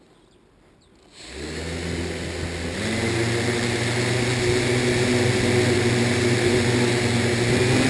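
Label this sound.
drone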